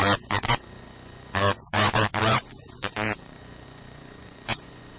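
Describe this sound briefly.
A person's voice in short, broken bursts over a steady electrical hum.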